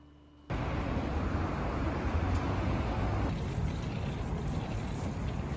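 Busy city street ambience at a pedestrian crossing: a steady noisy rumble with wind buffeting the microphone, starting abruptly about half a second in.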